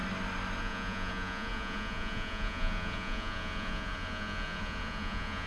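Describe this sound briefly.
Sport motorcycle engine running at a fairly steady pitch while the bike is ridden along the road, heard from a camera mounted on the bike, with wind rumbling on the microphone.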